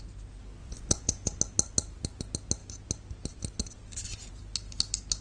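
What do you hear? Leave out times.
Fingernails tapping rapidly on an aluminium aerosol can, in quick runs of sharp clicks broken by short pauses.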